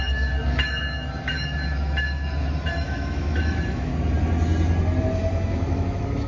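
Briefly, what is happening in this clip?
NJ Transit PL42AC locomotive's EMD 16-710 two-stroke diesel running under load as it pulls a commuter train away from a standstill.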